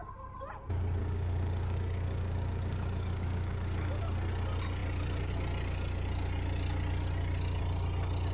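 Narrowboat diesel engine ticking over, a loud, steady low hum, coming in abruptly about a second in. Before it there are a couple of seconds of high, warbling squeaks.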